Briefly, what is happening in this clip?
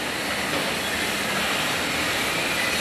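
Steady din of a metal-fabrication workshop with machinery running, growing slightly louder.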